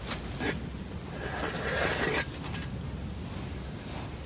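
Small sharp clicks and a short rustle of hands working in potting mix and seedling trays while sowing pepper seeds: two clicks in the first second, a scratchy rustle about two seconds in, and a faint click near the end.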